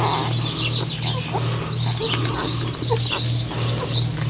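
Labradoodle puppies nursing on their mother, giving small squeaks and grunts as they suckle, over a low steady hum that pulses about three times a second.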